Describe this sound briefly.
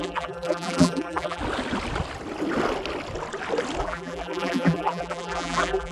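Kayak paddling.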